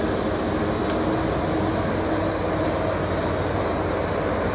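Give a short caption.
John Deere knuckleboom log loader's diesel engine running steadily as the machine works.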